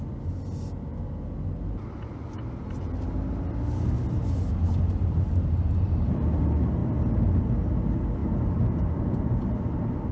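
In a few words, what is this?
car interior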